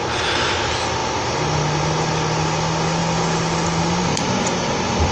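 Steady background hum with a low, steady motor drone that comes in about one and a half seconds in and breaks off briefly a little before the end, and one sharp snip of small bonsai leaf trimmers cutting a shoot about three quarters of the way through.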